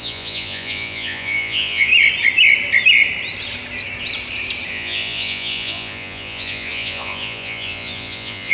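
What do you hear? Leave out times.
Many small birds chirping and twittering together in a dense, busy chorus.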